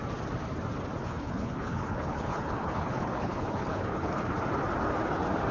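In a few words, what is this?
road traffic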